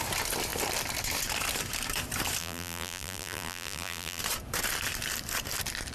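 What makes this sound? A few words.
aluminum foil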